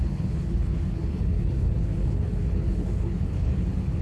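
Airliner cabin noise: the steady low rumble of the jet engines and airflow heard from inside the cabin, stepping up louder about four seconds in.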